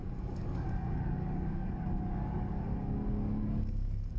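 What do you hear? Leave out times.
Porsche 996's flat-six engine heard from inside the cabin, pulling hard on track.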